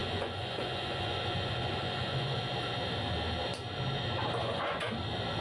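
Metal tortilla press being worked: a few light knocks and clacks as it is opened and loaded, then a cluster of knocks near the end as the lid and lever are pulled down to press the masa. A steady background noise with a hum runs under it all.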